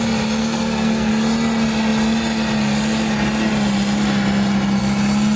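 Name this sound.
tractor engine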